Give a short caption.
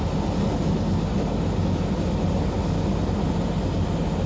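Regional passenger train running along single track, heard from inside the carriage: a steady low rumble of wheels and running gear.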